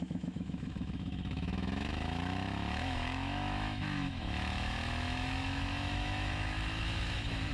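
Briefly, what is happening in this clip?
Suzuki Boulevard M109R's big V-twin idling with an uneven, pulsing beat.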